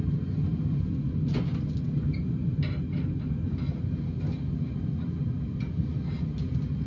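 Forge running with a steady low rumble while the blade reheats, with a couple of faint clicks.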